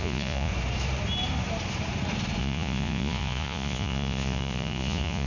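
Steady low rumble of busy street-side surroundings with faint background voices and a few light clicks.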